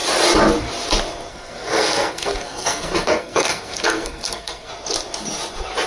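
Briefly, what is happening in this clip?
Plumbing parts being handled: irregular clicks, knocks and rustles.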